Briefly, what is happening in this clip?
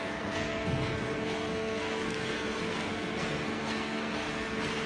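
Horizontal cardboard baler and its feed conveyor running: a steady machinery noise with several held humming tones that drop in and out.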